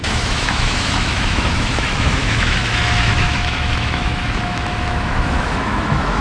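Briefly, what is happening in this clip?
Traffic on a wet street with tyres hissing, under a steady low rumble, and rain falling on an umbrella overhead.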